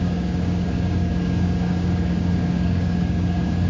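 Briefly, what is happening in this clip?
Pasig River ferry's engine running steadily under way, a loud low drone with a regular throb, heard from inside the passenger cabin.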